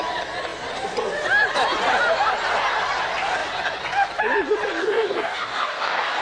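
A large audience laughing, many voices overlapping in chuckles and snickers, starting abruptly about a third of half a second in.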